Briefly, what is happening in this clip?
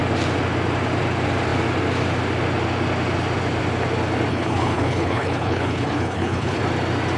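Steam locomotive C58 363 working in a station yard: a steady low rumble and hiss.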